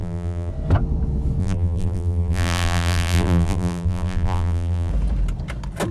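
Car engine running as the car pulls in and parks, with scattered clicks and knocks. About two and a half seconds in, a loud crunching noise lasts for about a second.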